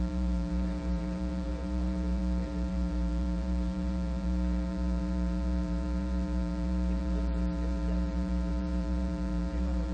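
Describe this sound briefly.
Steady electrical mains hum in the audio feed: a constant low buzz with a ladder of higher overtones.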